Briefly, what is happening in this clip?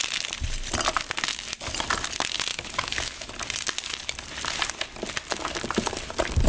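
Blocks of gym chalk coated in pigment powder and glitter crushed and squeezed by hand, a dense run of crunching and crumbling with a few low thumps.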